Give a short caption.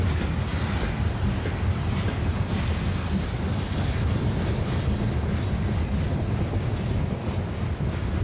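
Freight train's covered hopper cars rolling past close by, their steel wheels running on the rails in a steady, continuous noise.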